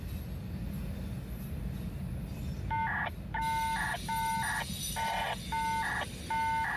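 Loaded autorack freight cars rolling past with a steady low rumble. About two and a half seconds in, a run of about six short multi-tone beeps sounds over four seconds and is the loudest thing heard.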